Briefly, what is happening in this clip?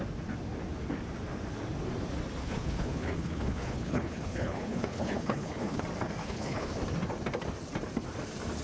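Hunslet Austerity 0-6-0 saddle tank steam locomotive moving slowly past at close range: steam hissing and wheels and rods knocking over the rails.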